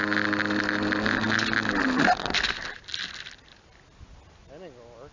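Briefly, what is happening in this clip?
Model aircraft motor and propeller run up on the ground in throttle blips: two quick rises and falls in pitch, a weaker burst.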